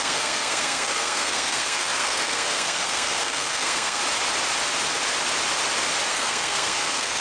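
Steady hiss of recording noise from the microphone and preamp in an unattended room, with no other event heard. A faint, high steady whine runs under the hiss.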